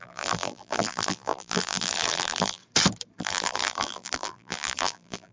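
Clear cellophane shrink wrap being torn and crumpled off a cardboard box of hockey cards, in irregular crinkling bursts with a long loud crinkle about two seconds in. Then foil-wrapped card packs rustle as they are pulled out of the box.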